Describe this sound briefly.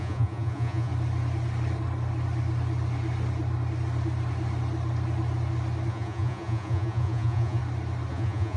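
Whirlpool 7LSR8244FQ1 top-load washing machine in its spin cycle, basket and agitator turning together: a steady low motor hum with the whir of the spinning tub.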